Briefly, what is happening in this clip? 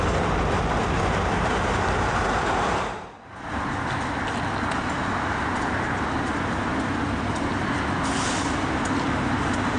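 Freight cars rolling over a steel girder bridge. After a cut, Buffalo & Pittsburgh's EMD SD60M diesel locomotives approach and pass close by, their engines growing steadily louder.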